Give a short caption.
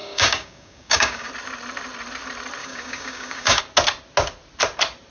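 Sanyo M-W15 boombox's cassette mechanism being worked: sharp clicks and clunks of its piano-key transport buttons and cassette doors, with the tape drive whirring steadily in several stretches between presses.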